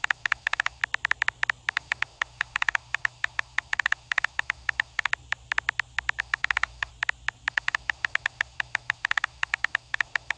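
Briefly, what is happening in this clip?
Phone keyboard typing sound from a texting app.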